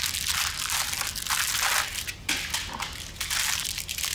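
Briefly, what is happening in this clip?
Pastry crunching and crumbling as it is broken apart by hand, in two spells with a short break between them.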